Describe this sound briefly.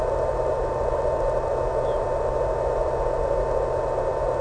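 Steady radio static hiss with a constant mid-pitched tone and a low hum, from the audio channel of a 1.28 GHz analog FPV video link.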